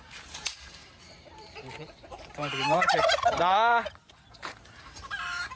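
An animal calling loudly twice in quick succession, about three seconds in, each call with a strongly wavering pitch.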